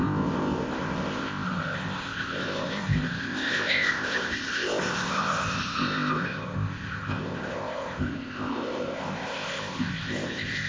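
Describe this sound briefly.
Pickup truck doing donuts.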